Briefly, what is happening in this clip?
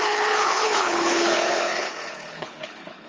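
Race car engines at full throttle.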